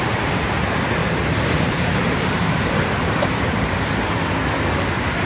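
Steady, even noise of highway traffic, with no single vehicle standing out.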